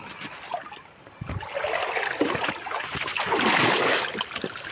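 Shallow river water splashing and sloshing as someone wades and works through it, building to a louder burst of splashing about three and a half seconds in.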